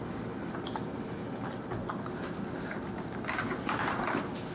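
Raw chicken breasts being turned over by hand in a beer marinade in a disposable aluminum pan: faint wet squishing with a few soft clicks, a little louder around three and a half to four seconds in.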